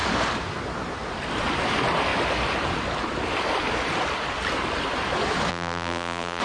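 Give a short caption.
Sea waves breaking on a beach.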